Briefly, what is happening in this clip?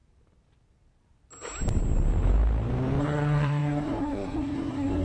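Motor and propeller of a radio-controlled model airplane, heard from on board.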